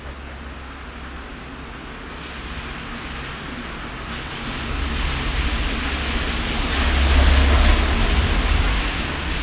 berlin, sanderstraße: unter balkon - the city, the country & me: under balcony
the city, the country & me: july 17, 2012
99 facets of rain
Berlin, Germany, 5 June, 03:34